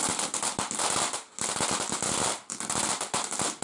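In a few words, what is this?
firework fountain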